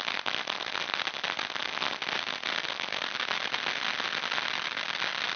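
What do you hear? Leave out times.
Big Bertha firework fountain burning: a steady hiss of spraying sparks with dense crackling throughout.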